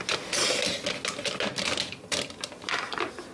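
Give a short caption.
Hard plastic toys being handled and moved about, clicking and knocking irregularly.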